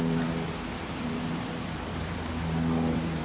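A low engine-like hum with steady pitched tones that swell and fade about three times, over a constant rushing noise.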